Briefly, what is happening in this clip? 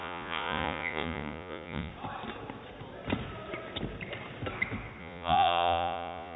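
Badminton rally: a run of sharp racket hits on the shuttlecock and footfalls on the court mat, with short high shoe squeaks.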